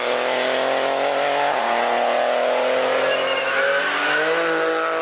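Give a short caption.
Rally car engine accelerating hard out of a hairpin, revs climbing and stepping down at each gear change.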